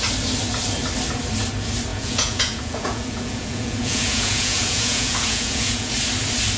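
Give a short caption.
Stir-frying in a wok on a commercial gas range: a steady low rumble of burners and extractor hood.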